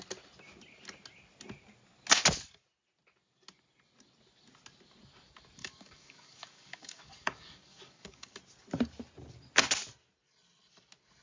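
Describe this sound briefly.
Pneumatic nail gun firing nails into plywood shelf panels.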